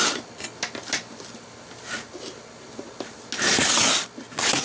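Rustling and light clicks of toy train set pieces being handled and fitted together, with louder rustling at the start and again about three and a half seconds in.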